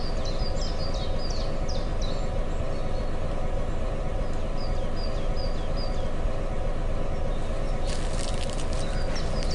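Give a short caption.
Small birds chirping in short repeated bursts over a steady low rumble.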